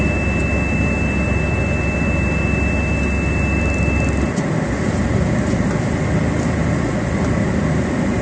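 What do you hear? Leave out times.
Steady cabin noise of a car running as it pulls away from the kerb, heard from inside.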